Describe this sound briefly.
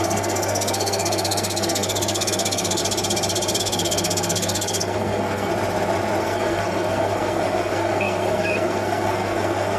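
Metal lathe running steadily with its motor and gearing humming, while a turning tool cuts a brass rod. The cuts come as spells of high, hissy squealing.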